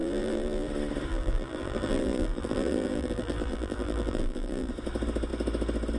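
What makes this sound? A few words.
dirt bike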